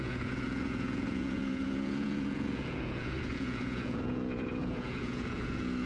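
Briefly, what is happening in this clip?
Two-stroke 250cc single-cylinder engine of a Honda CR250R dirt bike running under way, heard from on the bike, its pitch rising and falling with the throttle over a constant rush of noise.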